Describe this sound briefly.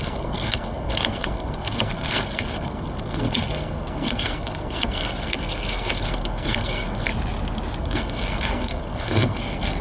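Kitchen knife shredding raw cabbage on a wooden cutting board.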